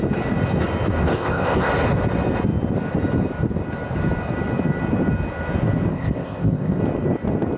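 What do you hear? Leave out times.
Amtrak Superliner bi-level passenger cars rolling past at close range.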